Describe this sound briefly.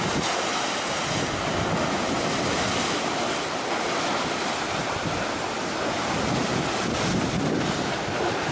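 Wind gusting on the microphone over a steady wash of sea waves.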